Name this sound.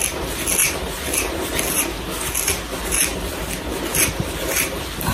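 hand-stripping tool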